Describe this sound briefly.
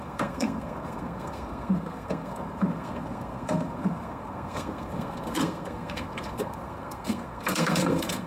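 Irregular metallic clicks, clanks and rattles of hand tools working on a microwave oven's sheet-metal casing and internal parts while its screws are taken out.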